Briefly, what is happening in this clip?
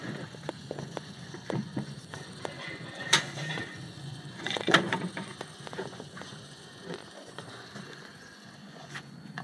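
Small electric gear motor of a solar-powered wooden walking robot running with a low hum while its wooden linkage and gears click and knock against the plastic surface.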